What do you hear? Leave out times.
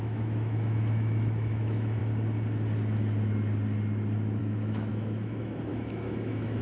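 Wind gusting on the microphone over a low steady hum.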